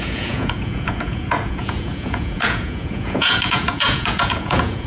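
Sharp clicks and light knocks of a USB cable plug being handled and pushed into the Arduino's USB port on the CNC controller box, a few single clicks followed by a quick cluster of clicks near the end.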